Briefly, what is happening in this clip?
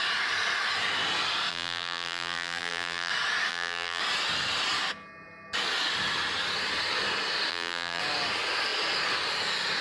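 Super Gun SG220 compressed-air vacuum gun hissing as it sucks debris off the floor.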